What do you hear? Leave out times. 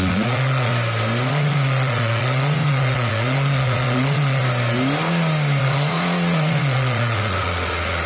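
Mitsubishi Lancer's 1.5-litre four-cylinder engine revved during an exhaust back-pressure test, with a pressure gauge fitted in the oxygen sensor port.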